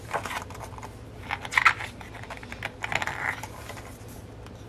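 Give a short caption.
Pages of a photobook being turned by hand.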